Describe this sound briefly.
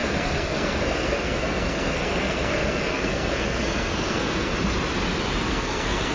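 River rapids rushing steadily.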